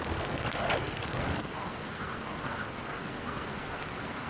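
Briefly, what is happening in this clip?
Wood campfire crackling and popping with sharp snaps.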